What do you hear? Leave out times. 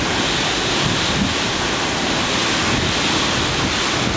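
Category 4 cyclone's gale-force wind and driving rain, a loud, steady rush with the wind buffeting the microphone.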